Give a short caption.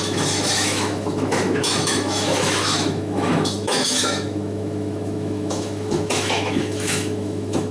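Pots, pans and metal cutlery clinking and clattering on a kitchen counter in irregular knocks.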